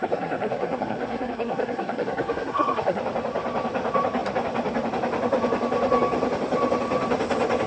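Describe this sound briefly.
Narrow-gauge steam locomotive working a train with a steady, even exhaust beat.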